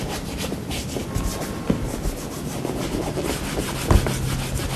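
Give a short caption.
Cloth rubbing and wiping over a leather boot's upper as cleaner lotion is worked in, a faint steady friction sound.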